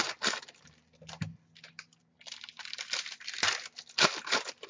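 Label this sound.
card pack wrapper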